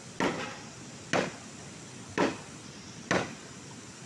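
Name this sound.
machete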